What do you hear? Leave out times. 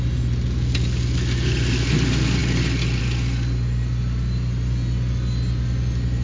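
Sany SY50U mini excavator's diesel engine running steadily under load while its Mongo flail mulcher head works through brush.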